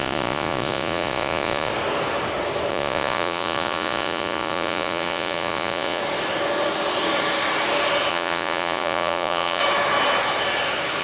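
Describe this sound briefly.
A Boeing 777-300ER's two GE90-115B turbofans at takeoff thrust through the takeoff roll and climb-out: a steady engine noise with several held whining tones that swells in slow waves.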